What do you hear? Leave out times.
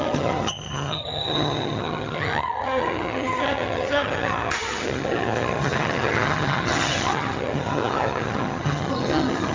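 Basketball bouncing on a hardwood gym floor during play, with repeated short impacts through the stretch. Indistinct voices of players and onlookers run underneath, all echoing in a large gym.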